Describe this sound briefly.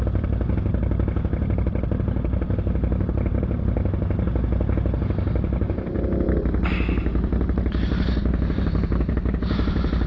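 ATV engine idling steadily with an even low firing rhythm.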